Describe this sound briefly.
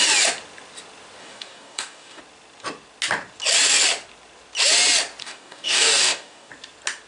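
Cordless drill with a keyless chuck.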